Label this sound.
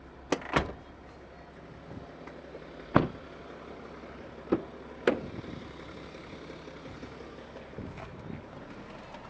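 car door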